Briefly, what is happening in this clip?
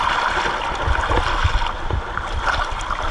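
Fast river current rushing and gurgling around a wading angler, with a few sharp clicks.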